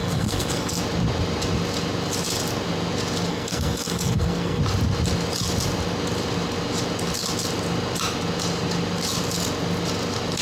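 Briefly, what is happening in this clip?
A thin clear plastic bottle being handled and wrapped with adhesive tape: irregular crinkles, clicks and taps of the plastic and the tape, over a steady faint hum.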